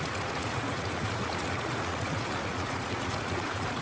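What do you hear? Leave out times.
Steady, even rushing noise like a running stream, with no change in level or pattern.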